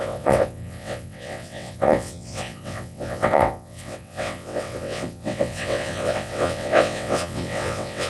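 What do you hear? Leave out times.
Wire whisk stirring gram flour, spices and a little water into a thick batter in a plastic bowl, scraping steadily, with irregular sharp clicks of the whisk against the bowl.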